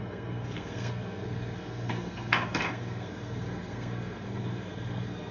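Steel spatulas set down on the metal plate of a rolled-ice-cream pan: a few sharp metal clicks about two and a half seconds in, the loudest of them just after three seconds. A low hum pulsing about twice a second runs underneath.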